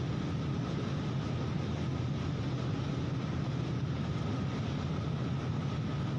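Snow avalanche pouring past a concrete avalanche gallery, heard from inside it: a steady, deep rumbling rush that does not let up.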